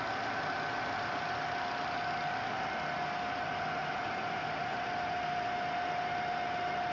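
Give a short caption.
GIDUE MASTER Combat flexographic label press running at a steady pace: an even mechanical hum with a steady high whine over it.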